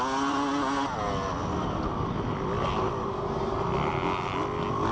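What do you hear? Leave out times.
Motocross dirt bike engine revving hard as it is ridden around a dirt track, its pitch climbing and dropping again and again with throttle and gear changes, heard close up from a camera on the rider.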